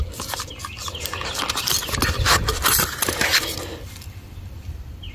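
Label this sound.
tent stake hammering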